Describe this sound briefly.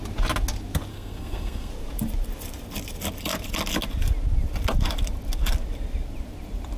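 Knife cutting skipjack bait on a plastic cooler lid: scattered clicks and taps of the blade against the lid as the fish is sliced.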